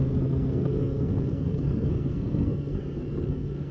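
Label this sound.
car engine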